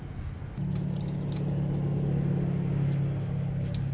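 A road vehicle's engine hums steadily at one unchanging pitch, coming in about a second in. Over it are a few light clicks and rustles.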